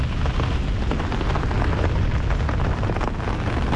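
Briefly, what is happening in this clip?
Heavy wind-driven rain and strong gusting wind buffeting a Gazelle T3X hub tent, its nylon fabric flapping, with a deep wind rumble.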